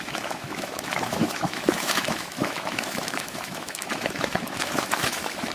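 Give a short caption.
Geothermal mud pool boiling.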